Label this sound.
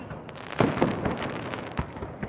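fireworks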